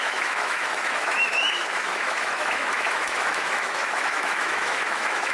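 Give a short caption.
A large theatre audience applauding steadily, a sustained wash of many hands clapping.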